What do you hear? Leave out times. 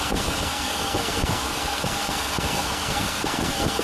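Steady fan-like mechanical whir with a constant high hum, broken by frequent irregular soft low knocks.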